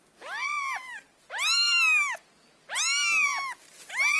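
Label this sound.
kitten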